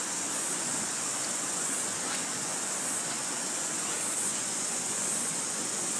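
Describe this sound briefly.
Steady rush of a river running over rocks, with a constant high chirring of insects above it that pulses gently.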